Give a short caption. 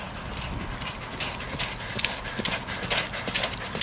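Hoofbeats of a barefoot Thoroughbred mare cantering on sand footing.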